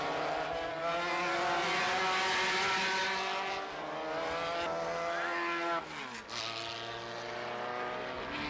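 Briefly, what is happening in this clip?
Formula Renault single-seater race cars running at full throttle. The engine pitch climbs through the gears.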